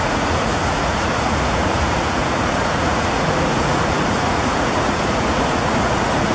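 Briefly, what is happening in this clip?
Steady rushing of river water pouring over falls and rapids, an even, unbroken roar with no splashes standing out.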